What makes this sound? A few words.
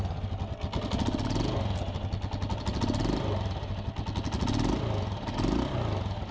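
motorcycle engine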